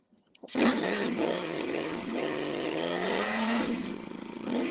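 Motorcycle engine starting suddenly about a second in and being revved up and down several times, then dropping back briefly and running steadily near the end.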